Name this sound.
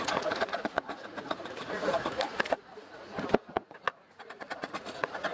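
wood scraping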